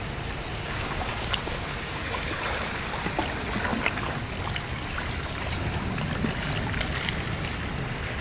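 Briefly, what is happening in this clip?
Sea waves washing over a beach of rounded pebbles, with many small sharp clicks as the stones knock together in the moving water.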